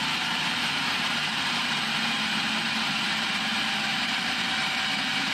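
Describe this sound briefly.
Food processor motor running steadily with its plastic dough attachment, mixing flour and hot water into dough.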